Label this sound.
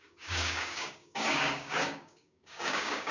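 trowel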